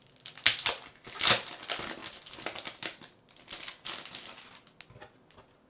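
Packaging crinkling and rustling as an art plate is unwrapped by hand: a run of crackles, loudest about a half and one and a half seconds in, dying away near the end.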